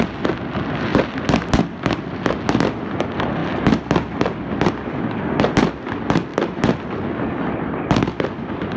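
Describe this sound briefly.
Many fireworks going off at once: a constant din of bursting aerial shells and firecrackers.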